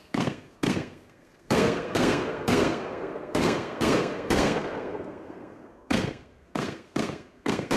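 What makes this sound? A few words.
firework cake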